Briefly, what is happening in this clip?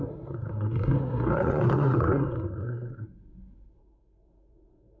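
Big cat roaring.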